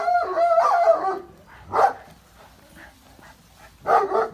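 Dog vocalizing: a drawn-out, wavering cry at the start, a single short bark about two seconds in, and a quick run of barks near the end.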